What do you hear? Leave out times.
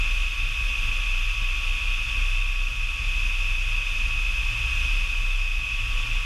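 North American F-100 Super Sabre's J57 turbojet running steadily, a high whine over a low rumble.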